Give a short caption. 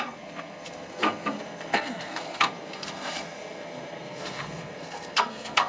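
Scattered metal clanks and knocks from a pry bar being worked against the truck's front axle and frame to force the track bar into line, over a steady mechanical hum.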